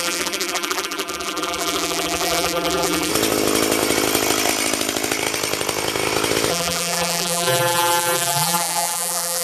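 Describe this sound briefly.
Two-stroke chainsaw clearing small dead trees and brush: the engine revs up to full throttle and drops back again and again between cuts, with a few quick blips. Long stretches of cutting.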